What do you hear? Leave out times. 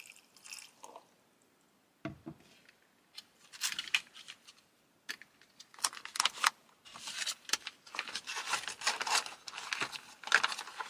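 Food packaging crinkling and tearing.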